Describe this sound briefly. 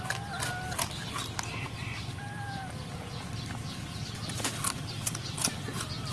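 Ambient background with a steady low hum and faint high chirps.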